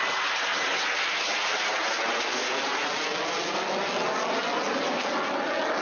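Roar of a KAI T-50i Golden Eagle jet trainer's single turbofan engine passing overhead: a loud, steady rush with a slowly sweeping, phasing whoosh as the jet moves across the sky.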